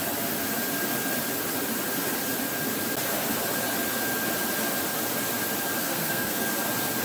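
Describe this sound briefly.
Corn mill machinery running steadily: a loud, even mechanical noise from the mills and air-conveying fans and cyclones, with a faint steady whine over it.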